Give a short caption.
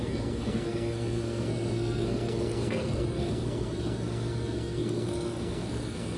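Hydraulic scrap-metal baler's power unit running with a steady hum, higher tones coming and going, as the ejector cylinder pushes a compressed bale of metal turnings out of the discharge door.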